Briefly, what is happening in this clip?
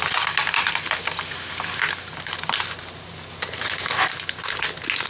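Plastic of a LEGO polybag crinkling and crackling as it is handled, opened and emptied, in runs of short irregular crackles with brief pauses.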